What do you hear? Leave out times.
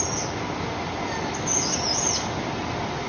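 A few short, high-pitched chirping squeals over a steady hiss.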